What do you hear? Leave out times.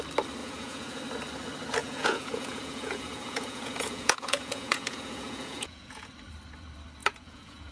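Hard plastic toys cracking and snapping as a car tyre rolls over them on concrete: many irregular sharp cracks, a few much louder than the rest, over a low steady rumble.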